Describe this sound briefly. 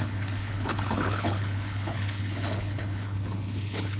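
Drum concrete mixer running with a steady low hum, under scattered knocks and scrapes of shovels and a wheelbarrow.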